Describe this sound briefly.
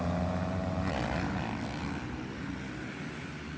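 Dirt bikes racing on an arenacross track.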